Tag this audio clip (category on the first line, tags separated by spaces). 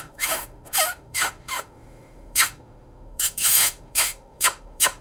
Sound effects > Animals
bat Blue-brand Blue-Snowball human imitation monkey mouse rat squeak